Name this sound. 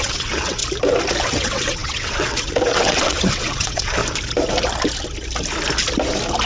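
bailing water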